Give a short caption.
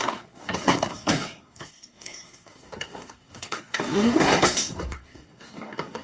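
Unboxing handling noise: a cardboard box sliding open and a plastic packing tray pulled out, with the rotisserie's metal spit forks clinking.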